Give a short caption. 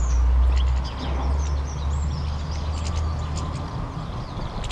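European goldfinches twittering and chirping, with a few short, louder fluttering bursts as birds fly in and out, over a low wind rumble.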